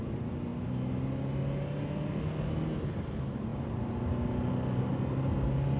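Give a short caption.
Car engine accelerating, heard from inside the cabin with road noise, its note rising steadily in pitch and growing louder.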